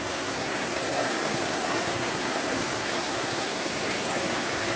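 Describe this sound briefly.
Heavy rain pouring steadily, splashing into puddles and onto wet ground.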